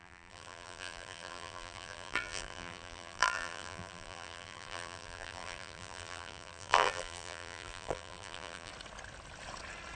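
Chicken gravy bubbling and sizzling in a metal pan over a wood fire while a metal ladle stirs it, knocking and scraping against the pan four times.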